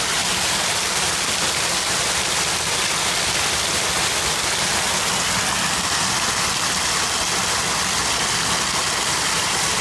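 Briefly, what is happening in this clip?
Small artificial waterfall splashing steadily into a rock pool.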